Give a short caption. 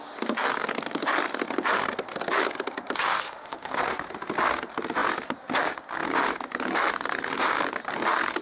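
Footsteps crunching in snow.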